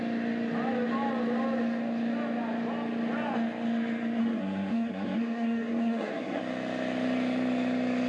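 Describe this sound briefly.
A Ford Super Duty pickup's engine is at full throttle under load as it drags a truck-pulling sled; the sound cuts off abruptly.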